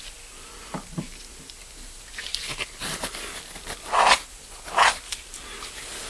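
Small sticky scraping and dabbing sounds of epoxy bedding compound being worked into a rifle stock's action inlet, with two louder brief rushing noises about four and five seconds in.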